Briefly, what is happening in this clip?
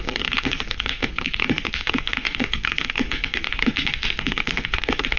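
Continuous typing on a KBD67 Lite R1 mechanical keyboard with a polycarbonate plate, linear Gateron Black Ink V2 switches that are filmed and lubed with Krytox 205g0, and dye-sub keycaps. The key strikes come in a dense, steady stream.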